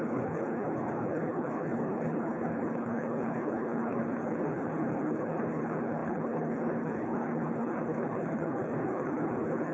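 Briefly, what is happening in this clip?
Airbus A320 cabin noise in flight, heard from a window seat over the wing: a steady drone of engine and rushing air with a low constant hum, unchanging throughout.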